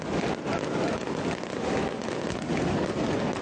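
Aerial fireworks shells bursting overhead in a dense, continuous crackle of rapid pops over a low rumble.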